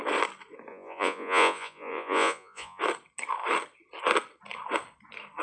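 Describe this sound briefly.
Ice coated in matcha powder being chewed in the mouth.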